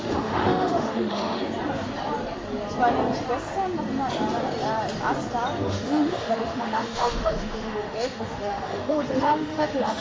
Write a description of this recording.
Das menschliche Ohr besitzt ca. 30.000 afferente Nervenfasern, die die Verarbeitung der eintreffenden Schallwellen zum Gehirn weiterleiten. Aber es besitzt auch ca. 500 efferente Nervenfasern, die das Gehör willentlich steuern können - das ist selektive Aufmerksamkeit. In der überfüllten Mensa bleibt so noch Konzentration für ein Gespräch mit der besten Freundin. Mein Dictaphon kann das natürlich nicht.